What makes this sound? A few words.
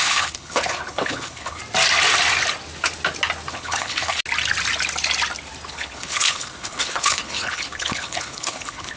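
water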